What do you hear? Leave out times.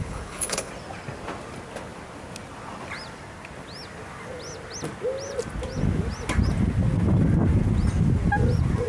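Eurasian coot chicks calling: runs of short, high, repeated peeps in several bouts while being fed by the adults. A heavy low rumble runs underneath through most of the calling.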